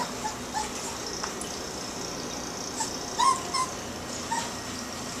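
A small dog whimpering faintly in a few short, high whines, the loudest cluster about three seconds in.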